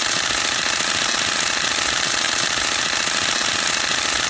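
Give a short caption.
Canon EOS-1D X Mark II DSLR firing a continuous high-speed burst: mirror and focal-plane shutter cycling in a rapid, even rattle of clicks that never lets up.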